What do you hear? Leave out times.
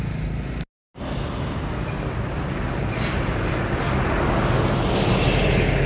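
Motor vehicle traffic going by on a nearby road.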